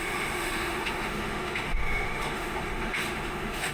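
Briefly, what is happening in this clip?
A television's sound heard across a small room during a quiet, wordless passage of a film: a faint soundtrack under a steady hum, with scattered small clicks.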